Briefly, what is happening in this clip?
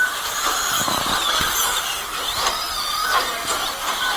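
Several Traxxas Slash radio-controlled short-course trucks racing: their electric motors whine, rising and falling in pitch as the trucks speed up and slow down.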